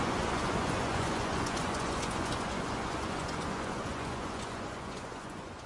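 Steady rain falling, an even hiss with scattered drop ticks, slowly fading out.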